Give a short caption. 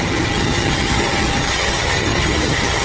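Jet aircraft engine noise, a steady high-pitched whine over a low rumble.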